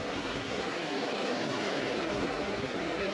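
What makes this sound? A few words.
ocean surf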